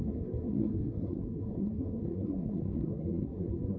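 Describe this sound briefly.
Steady low rumble of engine and airflow noise inside the cabin of an Airbus A320-232 climbing out after takeoff, its IAE V2500 turbofans at climb power.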